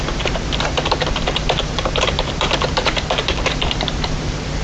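Computer keyboard typing: a quick run of keystrokes for a few seconds, then a short pause and a couple of sharper key clicks near the end.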